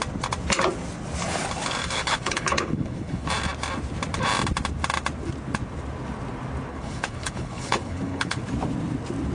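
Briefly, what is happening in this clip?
A wrench clicking and scraping on the metal flare nut of a rear brake line fitting as it is worked loose. Underneath runs a steady low background vehicle hum.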